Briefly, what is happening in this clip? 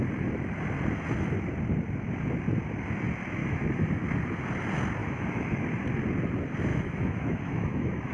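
Wind buffeting a phone microphone on the open shore, a loud, steady, gusting rumble, over the wash of surf breaking in the shallows.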